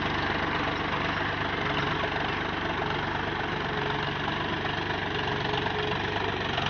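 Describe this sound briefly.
Tractor diesel engine running steadily under load as it pulls a cultivator through field soil.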